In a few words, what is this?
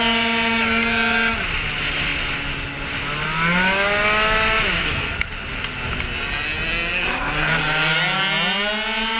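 scooter engine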